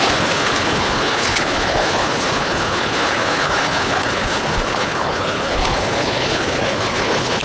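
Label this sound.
weir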